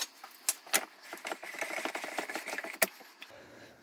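Light clattering and a few sharp knocks as a block of wood is handled into the jaws of a steel bench vise, with the loudest knock about three seconds in.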